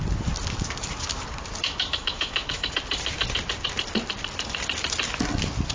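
Puppies' paws and claws scrabbling at a wire pen, making a rapid run of light metallic clicks and rattles, about seven a second, that starts about one and a half seconds in and stops about two thirds of the way through.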